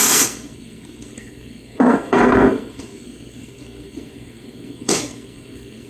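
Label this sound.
whipped cream can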